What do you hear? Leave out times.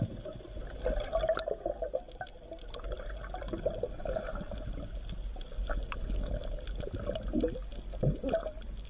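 Water noise heard through an underwater camera: a steady low rumble of water moving around the housing, with scattered clicks and knocks.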